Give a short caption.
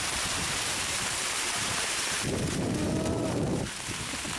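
Hail pelting a sailing catamaran in strong wind: a loud, dense, steady hiss of hailstones on the boat and sail with wind buffeting the microphone.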